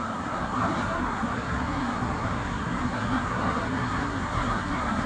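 Hero Super Splendor motorcycle riding at a steady cruising speed: the small single-cylinder engine running under a steady rush of wind and road noise on the microphone. A short click near the end.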